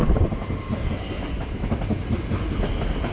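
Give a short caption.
Southern Class 377 Electrostar electric multiple unit running past along the platform: a steady rumble with a dense, rhythmic clatter of wheels over the rail joints.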